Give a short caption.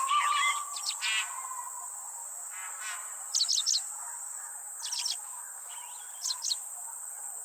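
Forest birds calling over a steady high-pitched insect drone.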